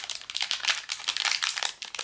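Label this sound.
plastic packaging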